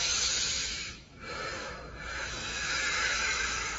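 A man breathing out slowly and audibly through the mouth during a cool-down stretch: two long, soft exhalations with a short break just over a second in.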